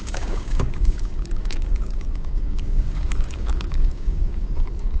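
Wind buffeting the microphone as a loud, steady low rumble, with scattered sharp clicks and splashing as a hooked largemouth bass thrashes beside the boat and is swung aboard.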